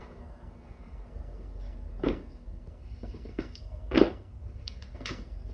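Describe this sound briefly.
Kitten jumping and landing on a hardwood floor: about ten sharp, irregular thumps and paw knocks.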